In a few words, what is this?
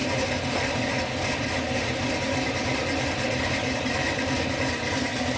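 engine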